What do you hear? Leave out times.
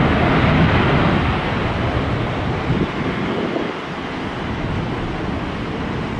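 Jet engines of a Boeing 787 Dreamliner running as the airliner rolls along the runway.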